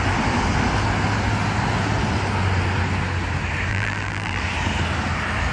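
Cars passing on a road: a steady rush of tyre and engine noise, with a low hum that is strongest in the first half.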